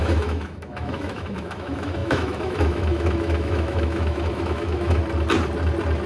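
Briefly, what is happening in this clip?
Singer domestic sewing machine stitching through layers of coat fabric.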